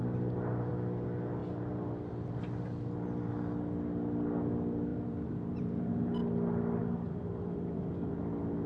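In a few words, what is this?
engine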